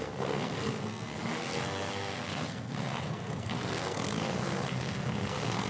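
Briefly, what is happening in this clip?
Many compact demolition derby cars' engines running at once, several revving up and down, over a dense, steady engine din.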